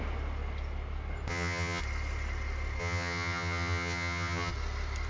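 Bucket truck's engine idling with a steady low hum. A steady high whine comes in about one and a half seconds in, and a few faint clicks sound over it.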